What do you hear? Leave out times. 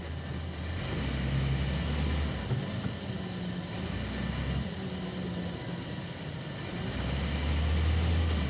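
Cummins ISC diesel engine of a 1999 Nova Bus RTS heard from the back of the bus, pulling hard several times, its note stepping up and down as the ZF automatic gearbox shifts. A high whine rises with each pull and falls away as the power comes off.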